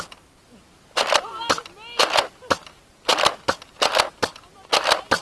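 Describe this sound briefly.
Nerf foam-dart blasters being fired repeatedly.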